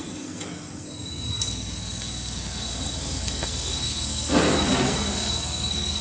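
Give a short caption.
Small wheeled mobile robot driving across a tiled floor.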